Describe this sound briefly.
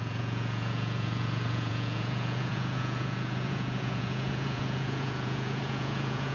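Homemade snowmobile's engine running at a steady speed while the machine rides across snow, a continuous even drone with no change in pitch.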